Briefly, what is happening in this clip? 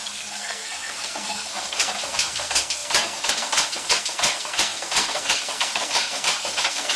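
Water running in a 4-inch cast iron sewer line: a steady hiss.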